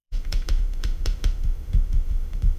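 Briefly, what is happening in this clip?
A stylus tapping and scratching on a graphics tablet while handwriting, heard as an irregular run of light clicks and soft thumps.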